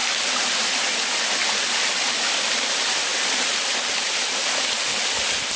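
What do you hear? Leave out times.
Small woodland creek trickling over rocks: a steady sound of running water.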